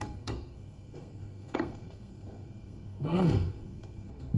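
A few light metal clicks, typical of a slotted steel spoon knocking against a kadai as fried kachoris are lifted from the oil. About three seconds in comes a brief, louder low sound that rises and falls in pitch.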